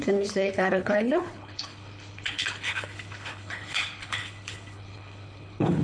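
Cookware clinking and knocking on a stovetop: a few sharp scattered clinks, then a louder knock near the end, over a steady low hum.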